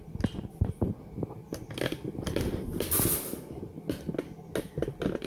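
Irregular clicks, taps and rustles of a thick 3 mm bonsai wire being handled and anchored at a small tree's trunk, with a knock at the start and a short scraping rustle a little past halfway.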